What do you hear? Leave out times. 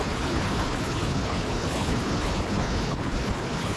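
Whitewater rapid rushing steadily, a dense wash of moving water that grows gradually louder.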